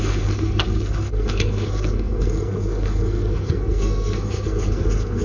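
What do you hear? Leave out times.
Hands kneading and shaping a soft, oily poğaça dough: quiet squishing with scattered light taps, over a steady low hum.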